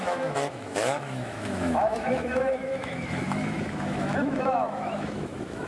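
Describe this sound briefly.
Several banger-racing car engines running and revving together, their pitches rising and falling as the cars accelerate and slow.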